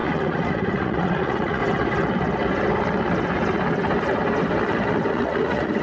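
Mil Mi-17 transport helicopter descending on its landing approach, its rotor beating loud and steady in a fast, even chop.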